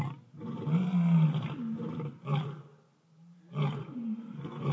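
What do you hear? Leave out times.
A lioness and other lions giving territorial roars together.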